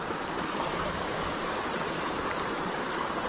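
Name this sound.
stream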